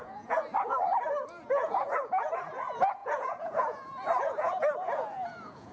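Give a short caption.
Dogs barking and yipping over and over, with barely a pause.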